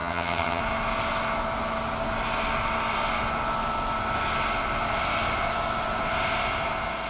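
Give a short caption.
Laboratory cryostat machinery running steadily.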